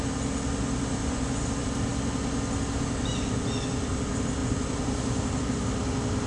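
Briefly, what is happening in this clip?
Car engine and tyre noise heard from inside the moving car.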